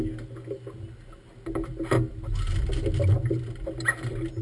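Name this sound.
boat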